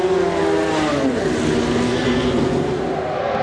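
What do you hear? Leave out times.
GP2 race cars' 4-litre V8 engines at speed, several engine notes overlapping, pitch climbing through upshifts and falling on downshifts and lifts.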